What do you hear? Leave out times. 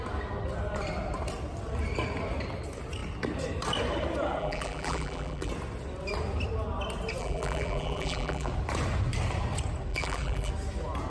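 Badminton rackets hitting a shuttlecock, sharp irregular clicks that echo in a large indoor hall, over a steady low hum and background voices from around the courts.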